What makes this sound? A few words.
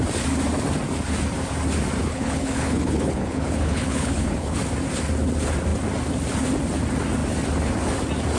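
motorboat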